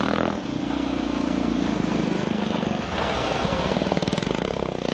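Motorcycle engine running under way, with a steady rushing noise over it; the engine note shifts a couple of times.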